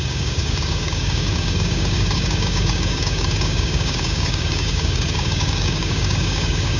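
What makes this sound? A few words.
truck engine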